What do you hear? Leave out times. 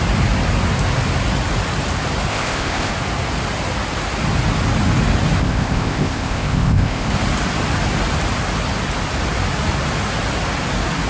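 Heavy rain pouring steadily onto roofs and trees in a hissing downpour.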